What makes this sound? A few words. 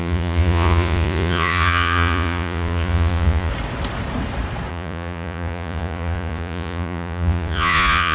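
minivan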